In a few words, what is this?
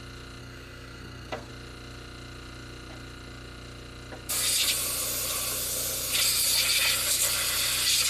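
air blower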